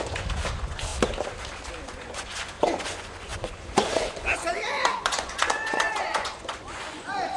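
Soft tennis rally: sharp knocks of the soft rubber ball off racket strings and the court at irregular intervals, the loudest about three and a half seconds in. Voices call out in the second half.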